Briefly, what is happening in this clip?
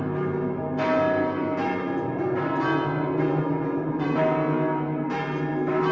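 Bells ringing one after another in a slow, irregular peal, each stroke ringing out, over a low steady drone.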